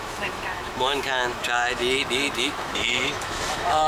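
People talking, partly in Thai, over the steady rumble of a passenger train carriage.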